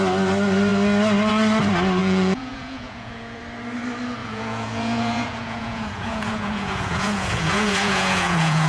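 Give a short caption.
Renault Clio II rally car's engine revving hard at full throttle, its pitch climbing and falling back with each gear change.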